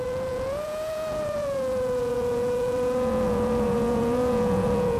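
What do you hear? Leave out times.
Whine of the iFlight Chimera7 Pro FPV drone's motors and propellers.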